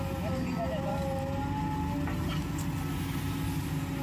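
JCB 3DX backhoe loader's diesel engine running under working load, a steady low rumble with a steady hydraulic whine above it as the machine swings from the loaded trolley to the trench. A few light metallic clicks from the machine's linkage.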